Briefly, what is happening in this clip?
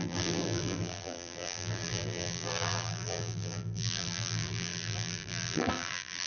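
Hand scrubber scrubbing back and forth over a soapy kitchen countertop, a continuous scouring rub.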